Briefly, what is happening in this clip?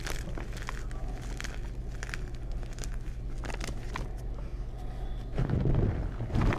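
Bare hands squeezing and crushing gym chalk chunks and powder: a continuous run of dry, crunchy crackles and crumbling.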